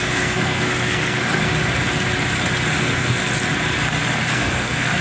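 An engine idling steadily: a continuous mechanical hum with a faint steady tone that fades out near the end.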